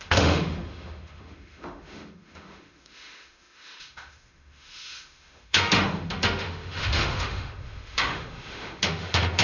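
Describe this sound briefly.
Knocks, rattles and scrapes of plastic static-line tubing being handled and pushed through holes in aluminium fuselage bulkheads.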